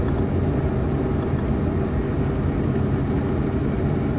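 Steady low hum with a faint hiss: background room noise, such as a fan or air conditioner. No distinct sound from the soldering stands out.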